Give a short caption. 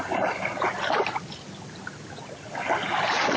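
Small waves lapping and washing up a sandy, pebbly shore. There are soft trickles.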